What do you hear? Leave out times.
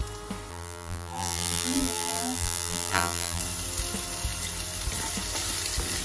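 Garlic frying in hot oil in a stainless steel pan, stirred with a plastic slotted spoon that ticks against the pan now and then.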